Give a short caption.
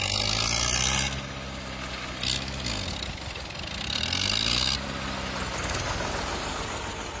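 Old diesel tractor engines revving hard, the pitch climbing and dropping again and again as the tractor is driven.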